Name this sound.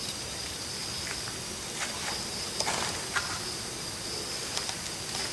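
ambience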